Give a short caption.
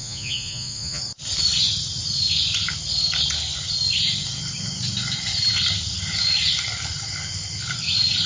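Insects droning steadily in a tropical swamp.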